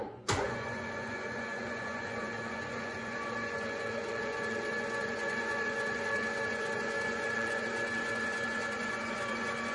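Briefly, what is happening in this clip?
DoALL surface grinder's motor running steadily with a hum and whine as the wheel head is lowered toward the part.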